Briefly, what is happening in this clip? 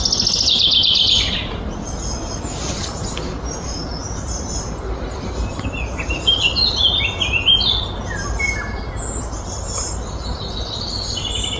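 Birds singing.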